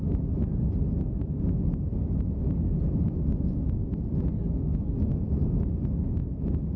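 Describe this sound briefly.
Steady low roar of Airbus A320 cabin noise in the climb: engine and airflow noise heard inside the fuselage by the window.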